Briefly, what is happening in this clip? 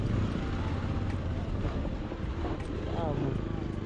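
Motorcycle engine running steadily while under way on a dirt road, heard from the rider's seat together with road and wind noise.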